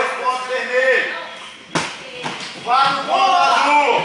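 Voices calling out during the first second and again in the last second, with one sharp knock about halfway through.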